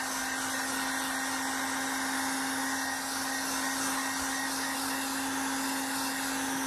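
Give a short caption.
Hair dryer on its lowest setting, blowing warm air over wet acrylic pour paint.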